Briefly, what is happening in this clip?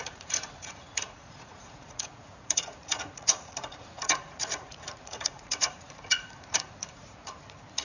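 Socket ratchet clicking in quick runs as the bolts of a vertical pump's shaft coupling are run in, with scattered metal clicks and taps from handling the bolts before that.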